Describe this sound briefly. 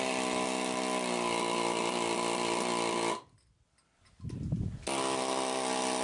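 Pneumatic air chisel hammering through the copper windings of an air-conditioning compressor's motor stator, giving a steady buzz. It starts with a few short bursts.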